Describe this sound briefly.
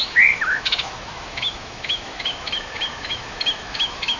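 Several wild birds singing and calling, faint.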